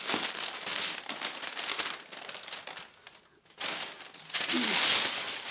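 Tissue paper crinkling and rustling as it is pulled open from around folded clothes, in irregular bursts with a brief lull partway through and the loudest rustle about four and a half seconds in.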